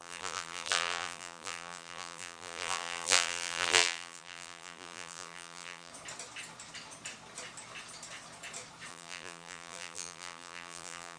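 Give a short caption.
Mechanical clock ticking steadily.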